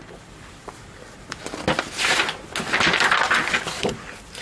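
Paper rustling in irregular bursts as a picture book's pages are handled and turned.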